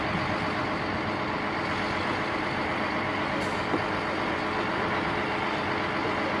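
Mercedes-Benz concrete mixer truck's diesel engine running steadily, with a short hiss about three and a half seconds in.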